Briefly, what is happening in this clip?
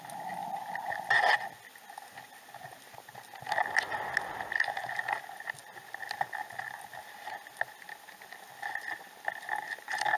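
Underwater water noise heard through a submerged camera.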